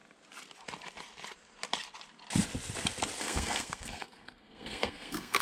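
Plastic lure packaging crinkling and clicking as the packs are handled and shuffled, with scattered light knocks that get busier about halfway through.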